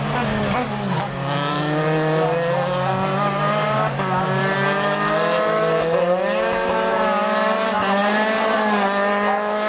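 Several Dallara Formula 3 racing cars' engines overlapping as they accelerate hard. Their pitch climbs again and again as they shift up through the gears.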